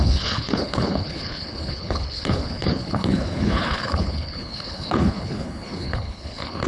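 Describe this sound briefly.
Fireworks display.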